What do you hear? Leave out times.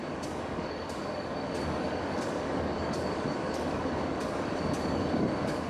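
Freight train: loaded gondola cars rolling past close by, wheels clacking and rumbling over the rail joints.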